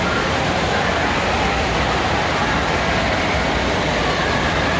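Indoor water park ambience: a steady rush of water mixed with the din of many people's voices, in a large hall with a hard roof.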